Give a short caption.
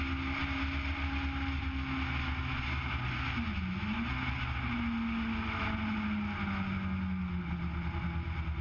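Legend race car engine heard onboard at racing speed, revs rising and falling with gear changes and lifts.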